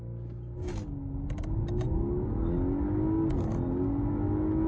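Car engine accelerating hard: its note rises, drops back about half a second in and again about three seconds in, and climbs again, growing louder. Several sharp cracks come near those drops.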